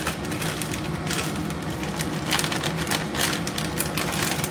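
Irregular clicking and crackling of things being handled on a kitchen bench, over a steady low hum.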